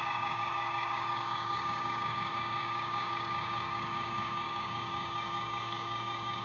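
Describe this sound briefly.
The cooling fan of a 48 V 360 W switching power supply runs with a loud, steady whine made of several wavering tones; the owner says the fan works very badly after one month.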